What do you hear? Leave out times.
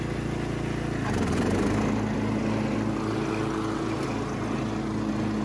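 Cub Cadet XT1 riding lawn mower's engine running steadily as the tractor drives over grass.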